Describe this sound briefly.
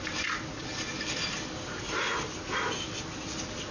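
Scroll saw blade cutting balsa wood.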